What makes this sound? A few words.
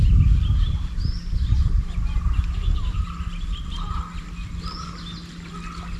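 bird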